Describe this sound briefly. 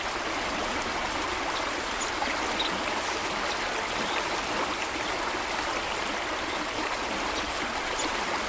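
Flowing water rushing steadily over rocks, with a few brief high blips now and then.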